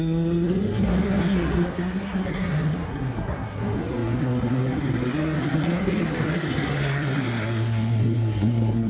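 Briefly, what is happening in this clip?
Ford Escort Cosworth rally cars' turbocharged four-cylinder engines revving hard, the pitch rising and falling again and again as they pull away, with rapid popping and crackling from the anti-lag system.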